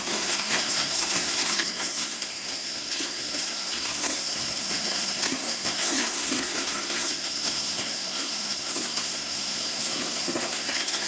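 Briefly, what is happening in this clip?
Meccano marble machine running: glass marbles clinking and rattling along its steel Meccano tracks over the steady whirr of its geared drive.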